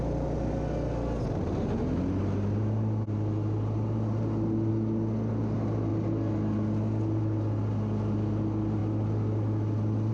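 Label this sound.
lawn mower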